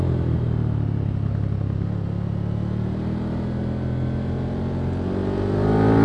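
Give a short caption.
2021 KTM 1290 Super Duke R's V-twin engine on its stock exhaust, heard from the rider's helmet.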